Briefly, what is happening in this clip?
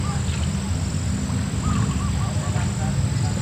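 Birds calling.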